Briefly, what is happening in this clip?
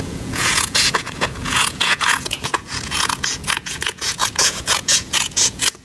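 Small paper snips cutting through cardstock layered with designer paper: a quick run of crisp snips as the excess edges are trimmed off.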